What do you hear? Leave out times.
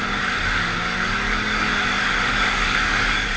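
Snowmobile running along a groomed trail.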